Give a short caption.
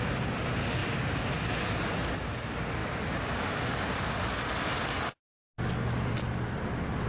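Road traffic noise from cars on wet, snowy roads: a continuous hiss of tyres and engines.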